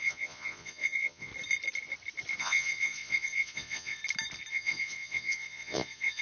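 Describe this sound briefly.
Basset hound whining.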